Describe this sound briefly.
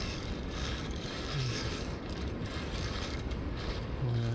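Spinning reel being cranked to retrieve line.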